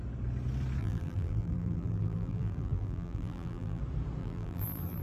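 A moving car's engine and road noise: a steady low rumble, with a brief swell of hiss about half a second in.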